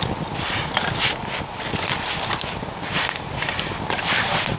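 Small kindling campfire crackling, with a few sharp pops in the second half.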